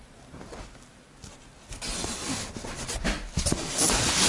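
Rustling and light knocks of a fabric-covered cardboard storage cube being unfolded and handled, starting about two seconds in and growing to a louder rustle near the end.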